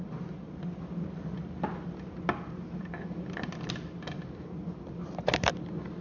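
Scattered light clicks and clatter of small objects being handled on a desk, with a louder quick cluster of clicks near the end, over a steady low hum.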